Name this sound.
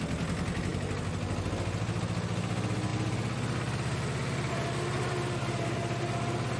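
tractor engine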